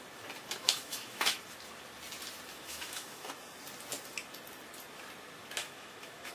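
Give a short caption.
Plastic Lego bricks clicking as they are handled and pressed together: scattered short sharp clicks.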